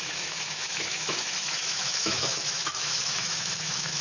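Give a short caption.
Vegetable Manchurian balls deep-frying in hot oil in a pan, a steady sizzle. A few brief sounds break in as more balls are dropped into the oil.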